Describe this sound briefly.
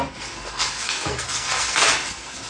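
Rustling and handling noises from a roll of biothane strap and its packaging, with a few sharper clicks.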